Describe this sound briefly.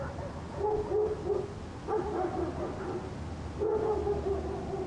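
Dogs whining and yipping in short, irregular calls, some bending up and down in pitch.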